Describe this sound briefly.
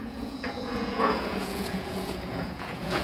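Bearings of a home-made linear carriage rolling along a steel tube rail.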